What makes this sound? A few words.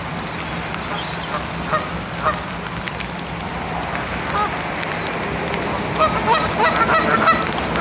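goose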